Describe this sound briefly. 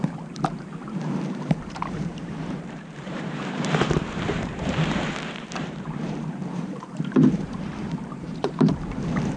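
Kayak paddling on calm water: a double-bladed paddle dipping in and pulling through.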